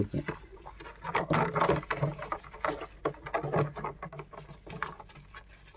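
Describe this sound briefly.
A sponge rubbed and wiped around the inside of a wet plastic tray, making a series of short, irregular rubbing strokes.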